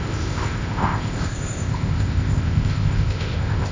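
Steady low rumble of street traffic, with passing vehicle engines, mixed with faint background voices.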